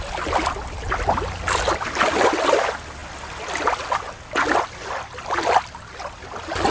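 Water lapping and splashing at a rocky river shore, with a low wind rumble. About one and a half seconds in, the sound switches abruptly to a thinner-sounding recording of irregular water lapping, which lasts until near the end.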